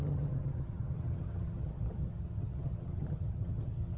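Air-cooled flat-six engine of a 1983 Porsche 911 SC running while driving at low speed, heard from inside the cabin. Its pitch drops about a second in and then holds steady.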